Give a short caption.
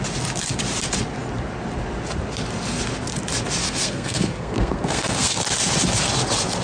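Tissue-paper wrapping and tape being pulled and torn off a leather handbag's handle straps.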